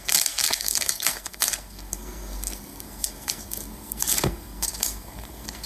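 Foil lid being peeled off a plastic yogurt cup, crackling for the first couple of seconds. A few separate clicks and taps follow.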